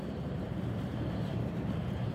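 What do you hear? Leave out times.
Older MBTA Red Line subway car running through the tunnel, heard from inside the car: a loud, steady, low rumble of wheels and motors on the rails.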